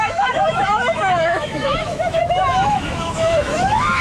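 Several raft riders screaming and shouting over one another, with no clear words, over a steady rushing rumble of the ride.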